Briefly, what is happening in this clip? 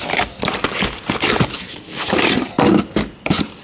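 Clear plastic shrink wrap being torn and crinkled off sealed trading-card hobby boxes, in irregular bursts of tearing and rustling with short pauses, two longer tearing stretches standing out.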